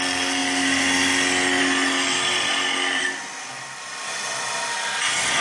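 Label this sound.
CNC mill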